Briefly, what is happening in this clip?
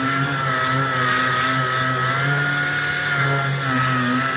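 Random orbital sander running with coarse-grit paper against body filler on a car panel: a steady whine over hiss, the pitch dipping and recovering slightly as the pad is pressed and moved.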